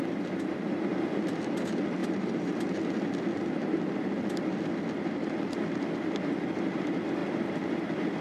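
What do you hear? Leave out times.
Steady cabin noise inside a Boeing 737-800 descending toward landing: its CFM56 engines and the rush of air over the fuselage, with a faint steady whine.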